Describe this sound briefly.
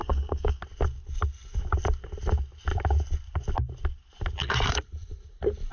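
Movement and handling noise close to the microphone: irregular low thuds and sharp clicks.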